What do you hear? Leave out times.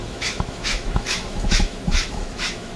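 Wooden pepper mill grinding white peppercorns.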